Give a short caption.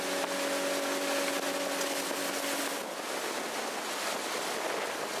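Motorboat engine running steadily with the boat under way, with wind rushing over the microphone.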